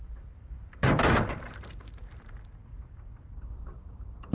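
A sudden loud bang with a noisy, splashy tail about a second in, as the sealed glass tube of caesium bursts underwater and the caesium reacts violently with the water in the plastic tank. A sharp knock follows near the end.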